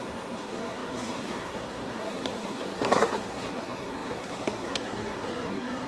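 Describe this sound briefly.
Riding noise on an electric bike.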